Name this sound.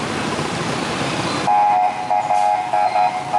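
traffic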